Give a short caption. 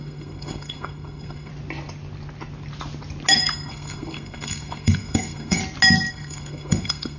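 Stainless fork clinking and scraping against a ceramic bowl as it twirls spaghetti in tomato sauce.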